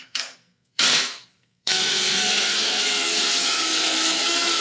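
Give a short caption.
Three short handling sounds.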